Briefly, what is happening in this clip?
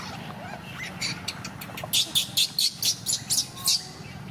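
Newborn macaque crying in short, shrill squeals.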